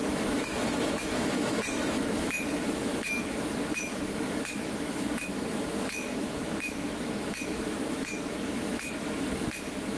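Blacksmith's hammer striking hot steel on an anvil in an even rhythm, about three blows every two seconds, each with a short metallic ring. A steady low hum runs underneath.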